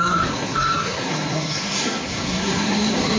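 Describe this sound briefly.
Waste Management garbage truck's diesel engine running.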